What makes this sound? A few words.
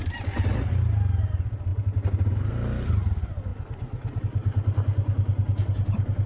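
motorcycle engine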